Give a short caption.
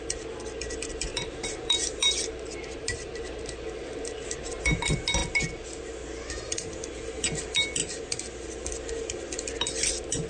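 A plastic fork mashing and stirring soaked dog kibble in a bowl, tapping and scraping against the bowl in irregular sharp clicks. A steady low hum runs underneath.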